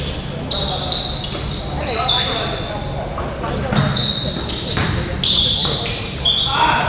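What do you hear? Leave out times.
Basketball game on a hardwood court in a large gym: the ball bounces repeatedly on the floor, sneakers squeak in short high chirps, and players' voices call out, all echoing in the hall.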